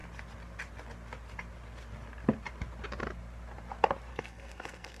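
A postal mailing bag being handled and torn open by hand: scattered rustles, crinkles and small clicks, with the sharpest sounds a little over two seconds in, around three seconds in and about four seconds in.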